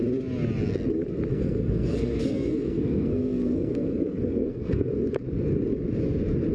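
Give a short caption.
Dirt bike engine heard from on board, revving up and down without a break as it is ridden hard, with scattered knocks and scrapes of the bike against the track and obstacles.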